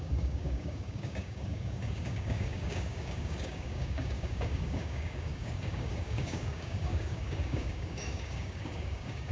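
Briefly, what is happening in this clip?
Train running on the rails, heard from inside the carriage: a steady low rumble of wheels on track, with a few sharp clicks of the wheels over rail joints.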